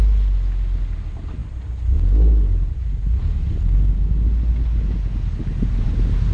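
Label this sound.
car engine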